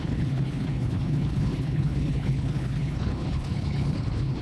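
ATV engines running steadily with a loud, even drone. The sound starts and stops abruptly.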